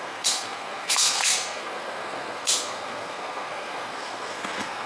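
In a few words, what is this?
gunshot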